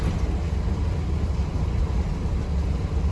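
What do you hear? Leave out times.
Interior noise of a Mercedes-Benz 1626 coach cruising at highway speed: a steady low drone from its six-cylinder diesel engine, mixed with tyre and road noise.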